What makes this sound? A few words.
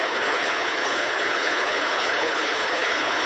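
noise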